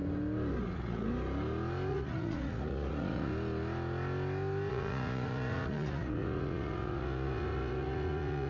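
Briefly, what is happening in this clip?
Foxbody Mustang's 410-cubic-inch stroker V8 (bored and stroked 351 Windsor) at full throttle, heard from inside the cabin, revving up through the gears of its manual gearbox.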